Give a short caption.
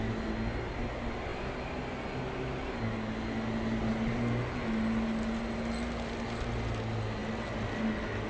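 Shark upright vacuum cleaner running on a carpet mat.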